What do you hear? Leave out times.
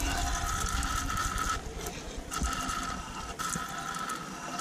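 A thin stream of water spraying onto an engine to rinse dish-detergent foam off oily metal. It runs steadily with a faint whine, breaking off briefly a few times.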